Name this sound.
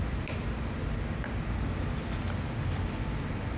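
clicks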